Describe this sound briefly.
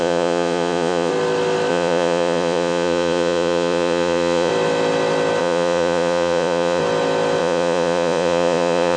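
CNC pen-plotting machine running as it draws with a fountain pen: a steady motor hum with several held tones.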